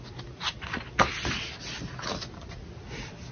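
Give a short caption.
Photobook pages being turned gently: soft paper rustles.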